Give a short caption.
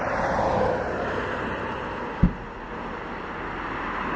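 Traffic on a two-lane road.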